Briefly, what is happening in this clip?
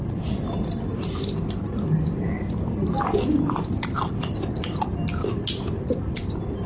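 A person chewing a mouthful of rice and spicy chicken curry, eaten by hand, with many sharp mouth clicks at irregular intervals.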